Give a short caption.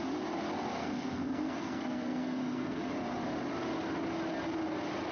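Engines of a pack of Pro Truck dirt-track race trucks running together at racing speed, a loud steady drone whose pitch wavers slightly as the trucks go through the turn and down the straight.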